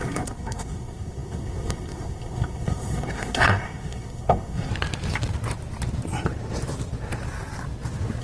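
Fuel injectors being pressed by hand into an LT1 V8's intake: a few light clicks and knocks over a steady low hum, the sharpest right at the start and the loudest about three and a half seconds in.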